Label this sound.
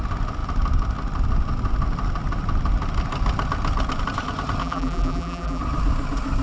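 tractor engine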